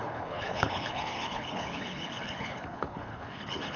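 Birds chirping and chattering over a steady outdoor background hiss, with two sharp clicks, about one and three seconds in.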